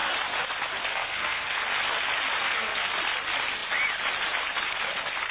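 Studio audience applauding, a dense steady clapping that stops near the end.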